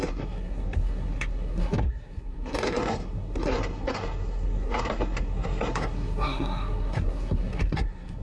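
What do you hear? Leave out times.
A manual wheelchair being taken apart and loaded into a car from the driver's seat: many irregular clicks, knocks and rattles as its detached wheels and frame are handled, over a steady low hum.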